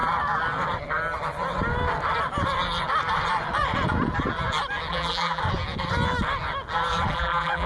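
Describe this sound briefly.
A flock of domestic geese honking continuously, many overlapping calls at once: the adult flock's excited frenzy on taking in a brood of newly introduced goslings.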